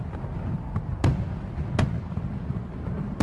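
Firecrackers going off: three loud sharp bangs with fainter pops between them, over a steady low rumble.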